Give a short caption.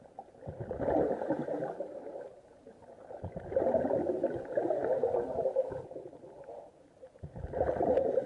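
Exhaled air bubbling out of a scuba regulator underwater.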